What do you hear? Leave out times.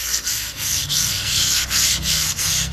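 Rosewood board being sanded by hand.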